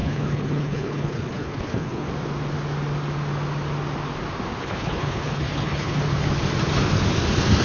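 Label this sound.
ocean waves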